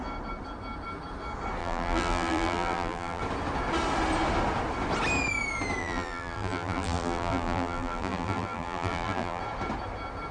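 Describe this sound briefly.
A passenger train running through a level crossing.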